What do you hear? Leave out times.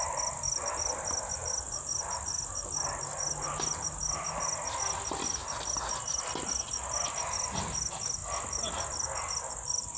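Crickets trilling in a steady, fast pulse, with a few sharp tennis-ball strikes off rackets.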